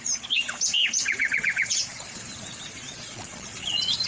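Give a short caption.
A small songbird singing.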